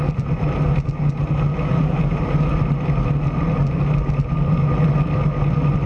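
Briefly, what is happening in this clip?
Steady rushing wind and road noise on a bike-mounted action camera's microphone while riding a road bike at speed, a loud low rumble with a faint steady whine above it.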